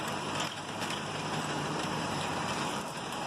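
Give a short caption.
Scag Turf Tiger zero-turn mower running steadily as it drives along a rough path, its liquid-cooled Kawasaki engine giving a low, even hum.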